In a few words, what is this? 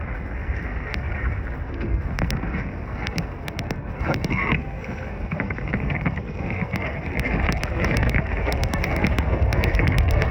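wind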